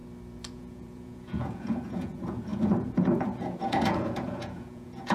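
Small clicks and rattles of a plastic-and-metal tailgate latch assembly being handled and pressed into place on the tailgate, with one sharper snap near the end.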